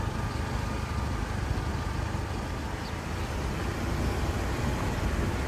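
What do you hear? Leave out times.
Road and wind noise from riding a motorbike through traffic.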